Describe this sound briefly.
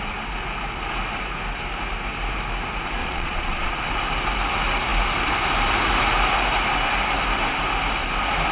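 A vehicle's engine running while driving, with road and wind noise.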